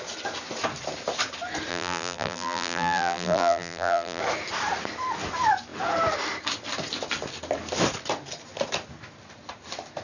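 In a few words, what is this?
puppy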